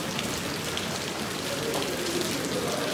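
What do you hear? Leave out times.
Floodwater churning in a flooded metro station passage. After a brief cut, a louder, dense patter like heavy rain: water leaking into a high-rise office and dripping from the ceiling.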